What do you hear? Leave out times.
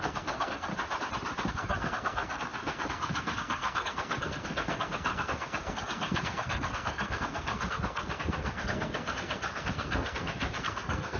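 Narrow-gauge steam train running, heard from an open gondola car: a loud, steady rumble and rattle of the wheels on the rails, without a break.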